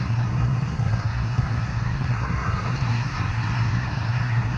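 Boeing B-29 Superfortress's four Wright R-3350 radial engines running steadily at low power as the bomber taxis on the ground, a deep pulsing drone.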